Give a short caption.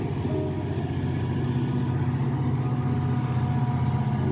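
NJ Transit diesel locomotive and passenger coaches passing: a steady diesel engine drone with the rumble of the train rolling on the rails.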